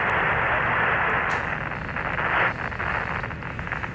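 Radio static on the Apollo 11 air-to-ground voice link: a loud, even, narrow-band hiss of an open channel for about three seconds, dropping off sharply. It is followed by a fainter crackling hiss.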